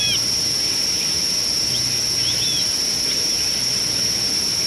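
A steady high-pitched insect drone outdoors, with a few short bird chirps near the start and again about one and a half seconds in.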